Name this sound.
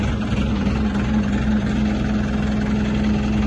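crane engine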